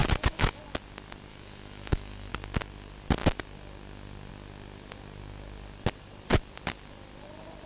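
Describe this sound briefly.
Audio channel of an analog FPV video link: a steady low electrical hum with irregular sharp crackles and bursts of static.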